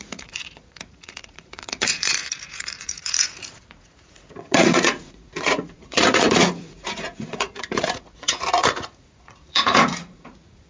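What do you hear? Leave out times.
Close-up handling of plastic cases and containers and of small beads sprinkled onto a tray of slime: a run of rustles and scrapes.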